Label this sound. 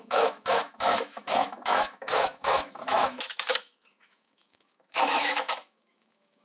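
wood scraping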